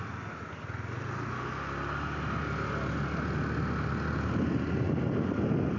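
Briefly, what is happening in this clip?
Wind and road noise from a Honda scooter riding along.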